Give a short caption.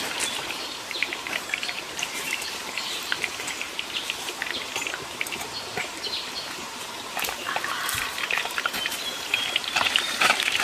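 Fish sizzling in a clay pot over a wood fire.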